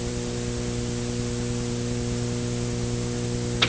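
Steady electrical mains hum with faint background hiss. A single brief click comes near the end.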